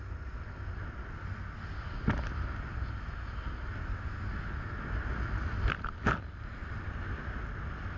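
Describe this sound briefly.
Kiteboard planing over choppy water: wind buffeting the action-camera microphone and a steady rush of water under the board.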